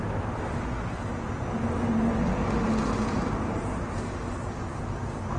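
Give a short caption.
Steady outdoor background noise coming in through an open door.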